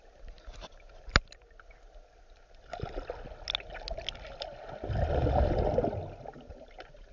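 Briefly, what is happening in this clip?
Muffled underwater sound picked up through an action camera's waterproof case, submerged in a waterfall pool: a steady dull wash of moving water with scattered clicks and knocks.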